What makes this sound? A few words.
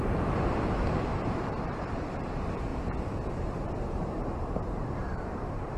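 ocean surf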